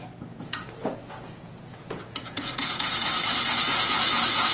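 A pointed turning tool scraping a marking line into a wood blank spinning on a lathe. A few light clicks come first, then about halfway in a loud, steady rasping cut with a ringing tone in it.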